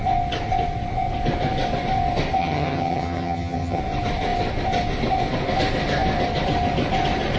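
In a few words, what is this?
crossing bell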